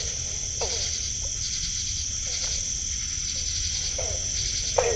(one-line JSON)
{"title": "Downe, NJ, USA - Summer chorus compilation", "date": "2016-07-30 22:00:00", "description": "Cicadas, katydids and green frogs highlight this one-evening compilation of field recordings collected at a wildlife management area.", "latitude": "39.32", "longitude": "-75.07", "altitude": "25", "timezone": "America/New_York"}